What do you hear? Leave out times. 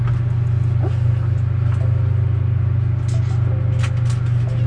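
A steady low mechanical hum.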